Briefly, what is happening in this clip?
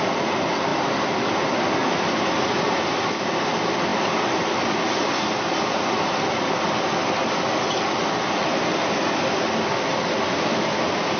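Dishes and cutlery clinking over a steady, even hiss.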